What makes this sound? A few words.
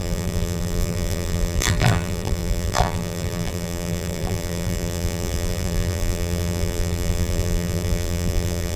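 knife chopping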